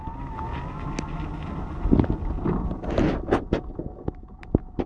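Irregular crunching steps on an icy, snow-covered road, with a thin whine that rises in pitch over the first second and holds steady for a couple of seconds.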